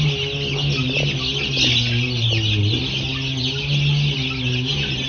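A flock of three-week-old Peruvidai country chicks peeping and cheeping all at once while they peck at termites, a dense high-pitched chatter that never lets up.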